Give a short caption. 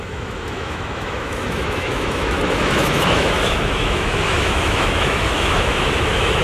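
Shinkansen bullet train passing at speed.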